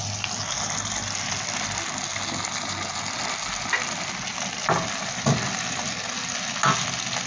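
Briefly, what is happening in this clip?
Chicken and green squash frying in a stainless steel pot, with a steady sizzle. Now and then there are sharp knocks against the pot.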